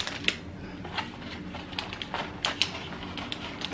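Plastic MRE flameless ration heater bag crinkling and rustling as it is pushed into its cardboard sleeve, in irregular small clicks and crackles.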